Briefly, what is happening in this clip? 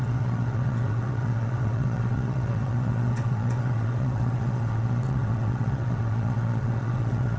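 Steady low hum of a laboratory fume hood's exhaust fan running, unchanging throughout.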